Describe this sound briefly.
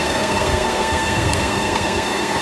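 Ninja Creami ice cream maker running its mix-in cycle: a steady motor whine over a rough churning as the blade works peach-ring candy pieces into the frozen ice cream.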